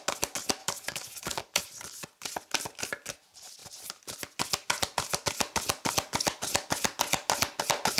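A tarot deck being shuffled by hand, one packet of cards dropped into the other: a quick, even patter of card slaps, several a second, thinning briefly about three and a half seconds in and then coming denser and louder.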